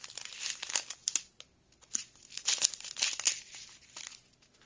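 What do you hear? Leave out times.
Small plastic packets of diamond-painting drills being handled and shifted, crinkling in quick, irregular crackles with a couple of short pauses.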